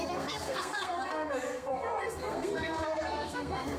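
Several people talking and calling out over one another: lively, indistinct chatter.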